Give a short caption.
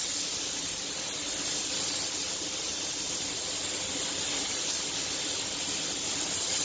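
Iwata Hakone spray gun hissing as clear coat is sprayed in long passes, the air cutting off and coming back several times as the trigger is released and pulled again. A steady low hum runs underneath.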